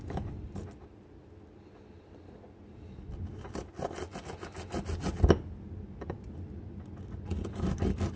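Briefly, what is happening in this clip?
Garlic cloves rubbed quickly back and forth on a glazed ceramic garlic grater plate, grating them to a paste.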